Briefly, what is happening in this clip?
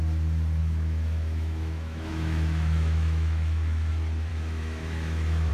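Heavy industrial plant machinery running with a loud, steady low hum of several even tones.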